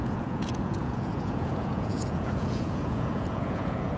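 Wind blowing across a phone's microphone on an exposed cliff top, a steady low rumble with no let-up.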